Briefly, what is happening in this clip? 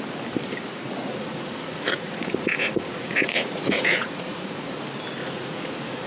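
Insects droning steadily at a high pitch.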